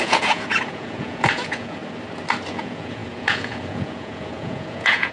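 Kitchen knife chopping green chillies on a cutting board: a series of sharp, irregularly spaced knocks as the blade strikes the board, the loudest about halfway through and again near the end.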